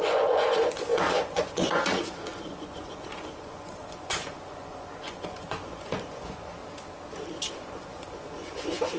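Plastic handling noise and a scattered series of small clicks and taps as fingers work a barrel plug and the ports on the base of a handheld electric tyre inflator. Busier rustling in the first couple of seconds, then single sharp clicks a second or two apart.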